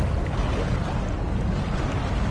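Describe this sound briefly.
Wind buffeting the microphone over choppy sea, a steady low rumble with the wash of waves.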